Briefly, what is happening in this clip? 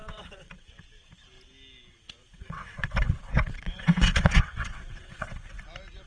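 Voices talking close by, with sharp knocks and rustling from handling the harness and camera.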